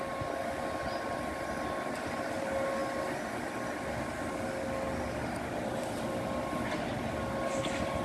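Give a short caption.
SNCF BB 26075, a BB 26000-class electric locomotive, running light at low speed toward the platform. Its hum and steady tones grow louder as it comes nearer.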